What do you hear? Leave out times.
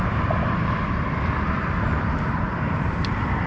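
Steady low outdoor rumble.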